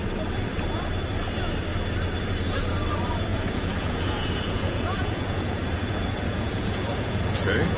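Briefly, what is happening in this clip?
Steady low hum of a KTX high-speed train standing at the platform, with the voices and footsteps of passengers walking along it.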